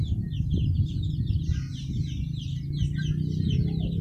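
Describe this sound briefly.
Chickens clucking over a steady low rumble, with scattered knocks of knife work on wood.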